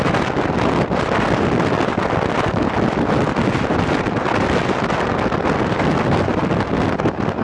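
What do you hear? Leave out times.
Wind rushing and buffeting over the microphone at the open door of a moving passenger coach, over the steady running noise of the train on the rails.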